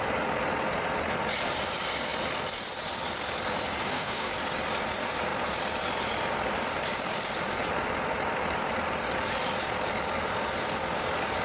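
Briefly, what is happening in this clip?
Wood lathe running with a steady hum.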